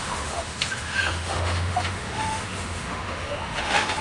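Domestic hens clucking in short scattered calls, with a sharp click about a second in and another near the end.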